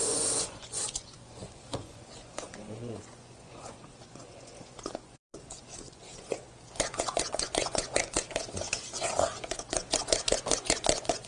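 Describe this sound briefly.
Flour batter being stirred by hand in a hammered copper bowl.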